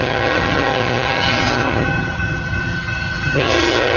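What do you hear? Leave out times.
Nathan K5HL five-chime air horn on a CSX ET44AH locomotive sounding a run of long blasts broken by a few short ones, the warning pattern for a grade crossing ahead.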